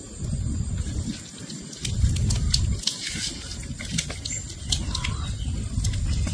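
Hands kneading and rubbing wet chili spice paste into a raw pig's head in a metal wok, giving faint squelching and many small clicks over a low rumble.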